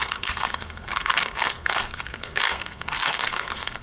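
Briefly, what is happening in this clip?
Plastic 3x3 Rubik's Cube being turned quickly by hand.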